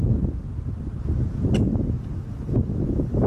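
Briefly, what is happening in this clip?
Birds calling: a string of short, falling chirps.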